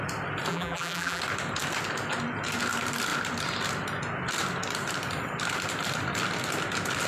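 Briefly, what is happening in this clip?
Clear plastic packaging bags crinkling and rustling as the small plastic parts of an action figure are unwrapped and handled, with irregular clicks of hard plastic pieces.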